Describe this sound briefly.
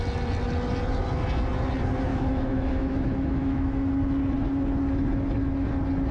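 Benelli TNT600i's inline-four engine and exhaust running at a steady cruise, the pitch holding nearly constant with only a slight rise and fall. Heavy wind noise on the microphone underneath.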